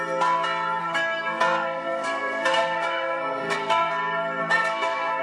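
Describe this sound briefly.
Church bells pealing.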